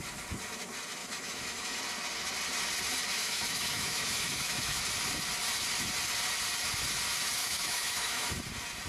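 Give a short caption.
Lesli Vegas Volcano firework ground fountains burning.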